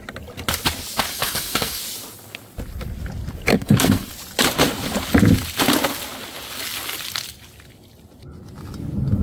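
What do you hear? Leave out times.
A series of about nine drops from a height onto concrete paving slabs, each a sudden smash: liquid-filled balloons bursting and splashing, and glass breaking, with quieter gaps between the drops.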